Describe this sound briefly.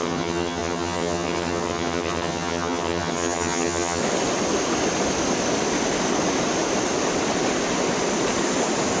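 Shallow rocky river rushing over stones in riffles: a steady, even rush of water.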